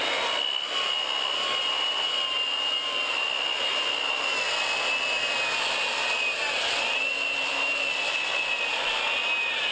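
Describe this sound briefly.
Milwaukee 5540 sander/polisher with a foam power pad, sanding the fiberglassed deck of a surfboard.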